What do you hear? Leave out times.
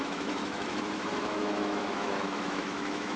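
A Brahman diesel engine driving a JF-40 forage chopper through belts and pulleys, with the cutterhead and blower chopping stalks and throwing the cut forage out of the spout.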